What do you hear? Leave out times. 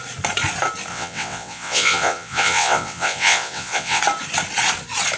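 A slotted metal spatula stirring and scraping a thin semolina-and-egg halwa mixture around a metal pot, with repeated metal-on-metal scrapes and clinks.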